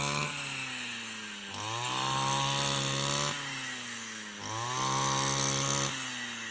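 Brush cutter engine revving up and dropping back about every three seconds, its pitch climbing and sinking with each swing through the rice stalks.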